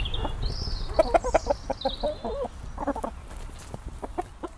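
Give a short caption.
A hen clucking in quick runs of short notes, with small birds chirping high above.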